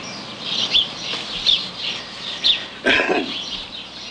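Birds chirping in short calls repeated about once a second, with one louder, harsher squawk about three seconds in.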